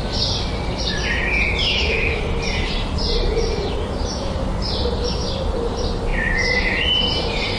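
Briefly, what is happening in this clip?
Small birds chirping and twittering in quick short calls over steady background noise.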